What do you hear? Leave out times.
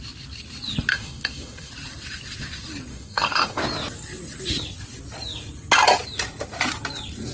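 Steel plates and bowls being washed by hand: dishes clinking and scraping as they are scrubbed and set on the stack.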